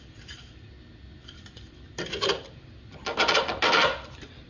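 3D-printed plastic rocket body tube scraping and rubbing as it is forced down over the motor and fin section, a tight fit that needs force, with a sharp knock near the end as it is pushed home.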